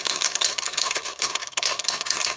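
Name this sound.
typewriter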